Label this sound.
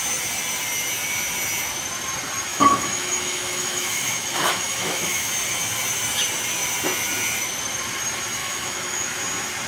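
power tool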